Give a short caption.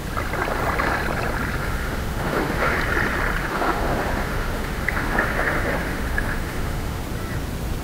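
Kayak paddle strokes.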